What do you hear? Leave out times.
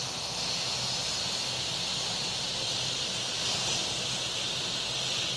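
Turboprop engines of a Biman Bangladesh Airlines De Havilland Dash 8-400 running as it taxis: a steady high engine whine over a low propeller hum.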